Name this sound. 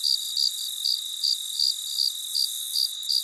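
cricket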